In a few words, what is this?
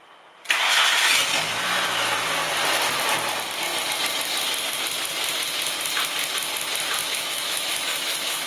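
car engine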